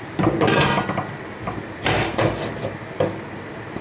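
Stainless steel pressure cooker lid being fitted and closed: a metal scraping rattle about half a second in, then a sharp clank at about two seconds and a couple of lighter knocks.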